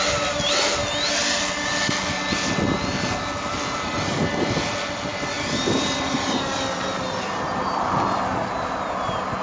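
Foam RC aerobatic plane's electric motor and propeller whining, the pitch rising and falling with quick throttle changes as it hovers nose-up on the prop, then settling to a steadier whine as it flies away and climbs.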